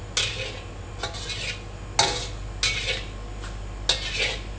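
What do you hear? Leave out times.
Metal ladle and scrub brush scraping and clanking against a wok in irregular strokes as the hot wok is rinsed out with water between cooking steps. A steady low hum runs underneath.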